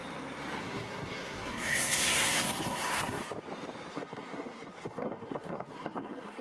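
X'trapolis electric suburban train arriving and braking into a platform. A loud hiss from the wheels and brakes lasts about a second and a half, starting about two seconds in. After it comes a quieter rumble with rapid clicks as the train slows.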